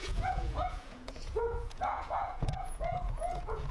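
Dogs barking repeatedly in short barks, with a single thump a little past the middle.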